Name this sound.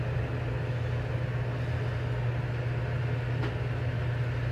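kitchen utensils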